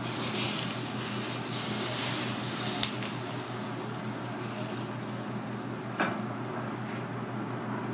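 Hot sauce sizzling as it is poured from a wok over a pan-fried red sea bream fillet, a loud hiss for about three seconds, followed by a steady kitchen background with a few light knocks.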